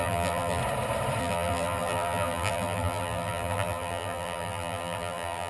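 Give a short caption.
Steady wind noise and rumble on an action camera's microphone as a bicycle is ridden along a paved road.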